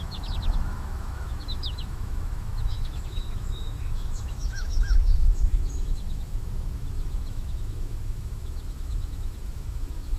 Grass Lake Sanctuary - Field Sounds
These are the sounds youll hear in this field, surrounding by growing green things.
Manchester, Michigan USA